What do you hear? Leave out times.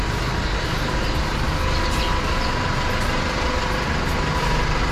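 City street ambience: a steady low rumble of road traffic, with a faint steady hum over it.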